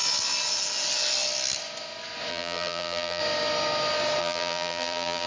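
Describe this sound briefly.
Woodworking power machine running steadily while cutting wood, a motor hum under a continuous rasping noise.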